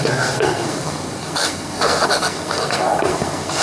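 Pen writing on paper, a few short faint scratching strokes as symbols are written out.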